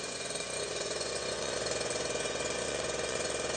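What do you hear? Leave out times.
Zenoah G23LH 23cc two-stroke scooter engine with a tuned expansion pipe, running steadily at idle.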